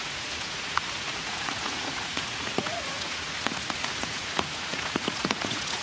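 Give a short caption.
Steady rain falling, with many individual drops striking close by as sharp ticks over an even hiss.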